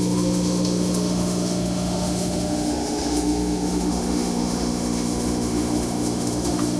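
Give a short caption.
Water bubbling and trickling from the sponge filters in small planted tubs, over a steady low hum.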